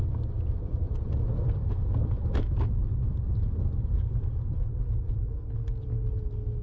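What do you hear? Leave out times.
A steady low rumble, with a faint wavering hum and scattered light clicks over it.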